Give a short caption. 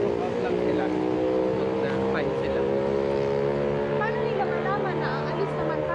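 A motor vehicle's engine idling close by, a steady, unchanging hum with a few faint voices over it.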